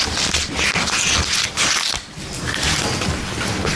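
Paper rustling and crinkling as sheets of notes are handled, with small clicks, stopping abruptly a little after two seconds in; fainter clicks and rustles follow.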